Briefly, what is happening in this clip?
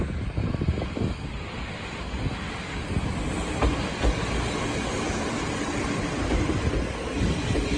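Kominato Railway KiHa 200 two-car diesel railcar passing close by, its engine running and its wheels clacking over the rail joints.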